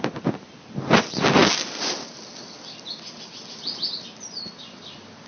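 Paper pages of a printed manual being handled and turned: a sharp snap about a second in, then a short rustle. Faint high chirps follow.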